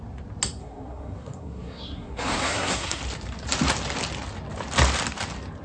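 A thin plastic courier mailer bag being picked up and handled, crinkling and rustling from about two and a half seconds in until near the end. A single sharp click comes about half a second in.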